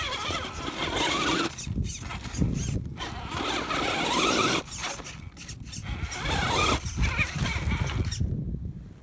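Axial Wraith RC rock crawler's electric motor and gears whining as it climbs over boulders, the pitch rising and falling with the throttle in short spurts. The whine stops about eight seconds in.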